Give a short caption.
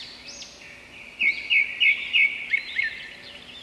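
Birds chirping and singing.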